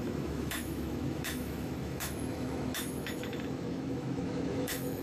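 Hand hammer striking a steel file on an anvil, each blow a sharp ringing clang: about eight blows, roughly one every three-quarters of a second, with a few quick light taps around the middle. A steady low hum runs underneath.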